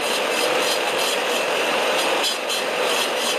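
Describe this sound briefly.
Short rubbing and knocking sounds of wood being moved on the bench.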